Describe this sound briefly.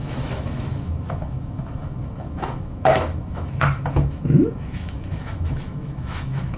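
Unpacking a shrink-wrapped metal Upper Deck The Cup card tin: irregular crackling of plastic wrap and clicks of the metal tin and cardboard box being handled.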